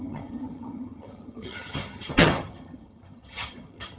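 A single loud thump about two and a half seconds in, then a softer knock about a second later.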